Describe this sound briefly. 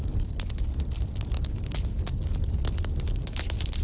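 Fire burning in a fireplace, crackling and snapping in dense, irregular pops over a steady low rumble.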